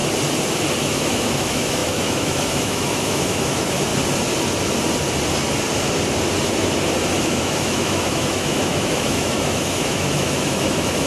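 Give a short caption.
Machinery of an organic fertilizer pellet production line running: a steady, unchanging mechanical din from motors, conveyors and a rotary drum screen, with a faint thin whine.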